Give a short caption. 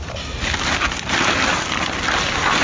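Woven plastic sack rustling and crinkling as it is handled.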